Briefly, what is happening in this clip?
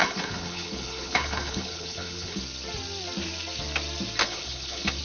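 Food sizzling as it fries in a pan.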